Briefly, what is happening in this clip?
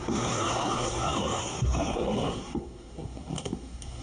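Wooden door-jamb stop being worked and fitted: scraping and rubbing of wood on wood, in two stretches, with a few sharp knocks.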